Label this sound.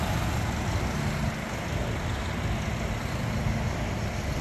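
truck engine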